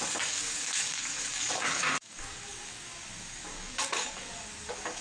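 Sliced onions sizzling in hot oil in a frying pan, with a silicone spatula scraping and stirring them. The sound breaks off for an instant about two seconds in, then the sizzle goes on more quietly, with a couple more spatula scrapes.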